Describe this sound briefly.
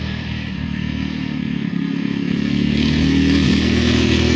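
A go-kart's small engine runs out of sight.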